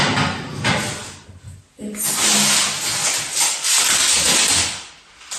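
Fridge door and the things inside it being handled: a sudden knock at the start, then rustling and clattering that pauses briefly just before one and a half seconds in and goes on for about three seconds more before fading.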